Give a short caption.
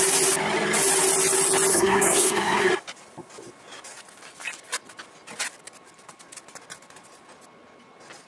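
Airbrush compressor running with a steady hum while the airbrush hisses in short bursts as the trigger is worked.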